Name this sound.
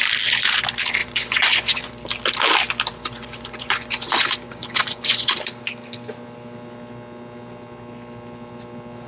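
card pack wrapper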